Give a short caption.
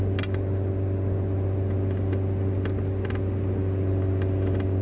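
A motor engine running at a steady speed.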